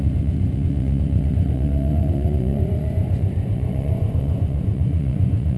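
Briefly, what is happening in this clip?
Subaru WRX's turbocharged flat-four engine running.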